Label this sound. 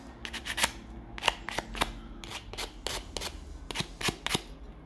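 plastic parts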